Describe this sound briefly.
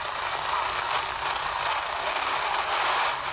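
Shortwave static and hiss from a Tecsun PL-368 portable radio tuned in upper sideband to the 8828 kHz VOLMET aviation weather broadcast, the weak announcer's voice buried in the noise with only occasional words faintly audible.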